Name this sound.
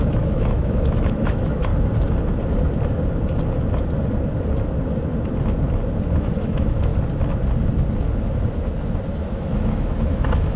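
bicycle ride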